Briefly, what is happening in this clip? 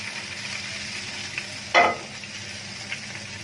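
Hot oil from frying onions sizzling as it is poured over marinated meat and potatoes in a metal pot.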